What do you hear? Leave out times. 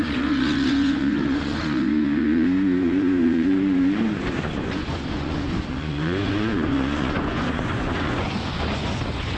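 Motocross bike engine heard from on board while riding a dirt track, revving up and falling back again and again with the throttle and gear changes.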